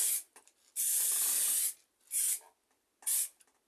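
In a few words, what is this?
spray can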